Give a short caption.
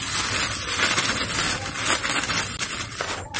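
Clear plastic bag crinkling as it is handled and filled with sand by hand, with the grainy rustle of sand being scooped, over a steady hiss.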